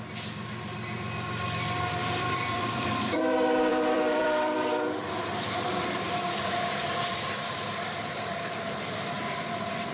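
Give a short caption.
The multi-chime air horn of a Union Pacific diesel freight locomotive sounds five blasts, long, short, long, short, long, for a horn show as it approaches, the last blast falling slightly in pitch as it passes. Under and after the horn, the locomotive engines and the wheels' rumble and clickety-clack on the rails grow loud as the double-stack train goes by.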